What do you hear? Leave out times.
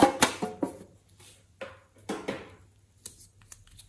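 Hands handling a small painted metal tin with latches and a stick of clay.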